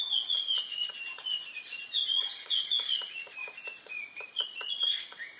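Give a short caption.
White-browed piculet tapping inside a hollow bamboo stem as it bores out its nest.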